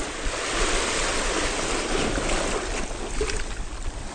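Sea surf washing over shore rocks in a gale, a steady rushing of water, with wind rumbling on the microphone.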